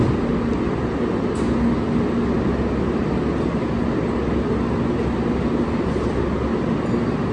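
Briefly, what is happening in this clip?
Keihan 1000-series electric train standing at the platform, its equipment humming steadily with a low rumble.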